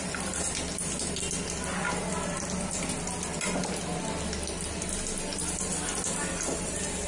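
Chicken kofta balls deep-frying in hot oil in an aluminium kadai: a steady sizzle with scattered sharp pops and clicks, the loudest about halfway through.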